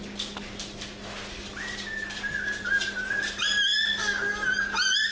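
Puppies whining: a thin, high-pitched whine that starts about one and a half seconds in and runs on in long, linked stretches, getting louder toward the end with a few sharp rising squeals.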